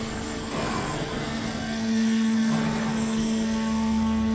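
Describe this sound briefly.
Hydraulic hemp baler running.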